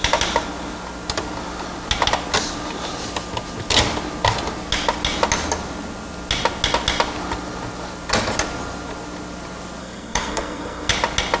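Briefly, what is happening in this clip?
Bursts of small, sharp clicks and taps from a CD changer's loading mechanism being worked by hand to free a stuck disc magazine.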